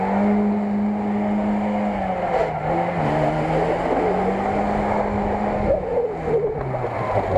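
Lada Niva engine revving hard under load as the car churns through deep mud and water, with the sound of mud churning under the wheels. The revs climb and hold steady, sag briefly about two and a half seconds in, rise again, then drop away near the end.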